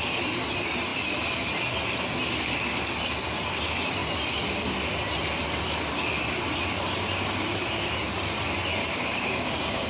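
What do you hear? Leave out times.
Crickets trilling steadily in the background, one continuous high note.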